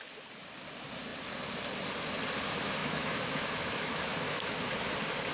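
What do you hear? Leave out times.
Steady rush of a small forest creek and its cascade pouring over boulders into a pool.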